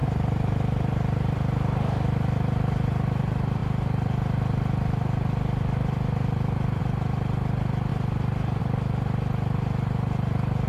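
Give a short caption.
Honda GB350's air-cooled single-cylinder engine and exhaust running at a steady cruise. The low engine note holds nearly constant throughout.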